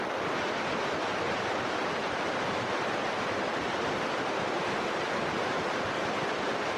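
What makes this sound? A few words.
water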